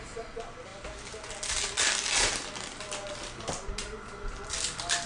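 Foil wrappers of 2021-22 Panini Hoops basketball card packs crinkling as the packs are handled and one is torn open, loudest about two seconds in and again near the end.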